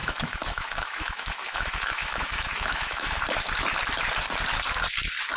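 Audience applauding: a dense patter of many hands clapping that swells gradually and stops suddenly near the end.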